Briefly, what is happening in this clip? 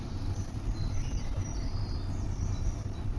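Wind rumbling on the microphone of a camera carried on a moving bicycle, a steady low noise. A few faint bird chirps come through above it.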